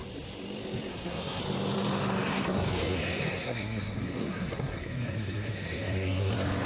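Single-cylinder Briggs & Stratton four-stroke engine of a walk-behind lawn mower running steadily, its hum swelling louder about three seconds in and again about six seconds in as it moves nearer and away.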